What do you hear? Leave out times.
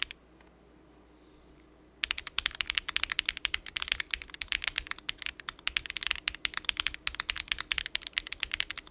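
Mechanical keyboard typing on an Akko ACR Pro Alice Plus: gasket-mounted, polycarbonate plate, lubed Akko Crystal switches and ASA-profile keycaps.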